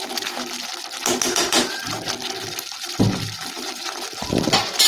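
Spice masala frying gently in a steel kadai with a low, steady hiss. About a second in, a quick run of sharp clinks of a steel spoon against the pan; a few softer knocks follow later.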